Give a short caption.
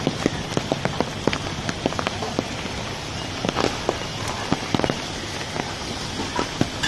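Rain on an umbrella canopy: irregular sharp drop taps, some in quick clusters, over a steady hiss of rain.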